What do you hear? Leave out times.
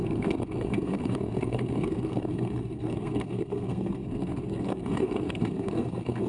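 Steady low rumble of a wheelchair's wheels rolling over a dirt and gravel trail, mixed with wind on the microphone, with a few small knocks from bumps.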